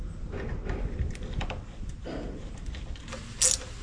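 Light clicks and small metallic rattles of a steel control cable and its lever being handled and fitted at the handlebar of a petrol yard scraper, with a few sharper clicks near the end.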